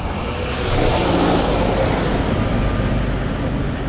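A minivan driving past close by: its tyre and engine noise swells about a second in, then slowly fades.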